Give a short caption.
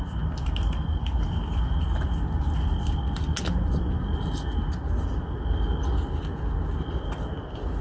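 A kitten chewing and licking wet cat food from a pouch: irregular small wet clicks and smacks throughout, over a steady low rumble and a faint steady high whine.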